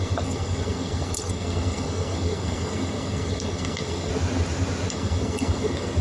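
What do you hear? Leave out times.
Eating noises at a table: soft chewing and a few small clicks.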